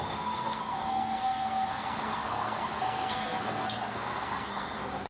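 Police vehicle sirens sounding together: fast repeating yelps over steady held tones. The sound stops abruptly near the end.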